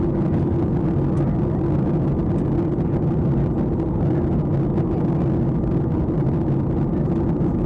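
Loud, steady cabin noise of a passenger jet in flight, heard from inside the cabin: the constant rush of jet engines and airflow, with a steady low hum.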